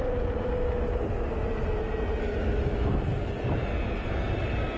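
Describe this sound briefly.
Luna Cycle X1 Enduro electric mountain bike with a Bafang M600 mid-drive motor under way on pavement. Wind rushes over the microphone, with a steady whine from the bike that slowly drops in pitch.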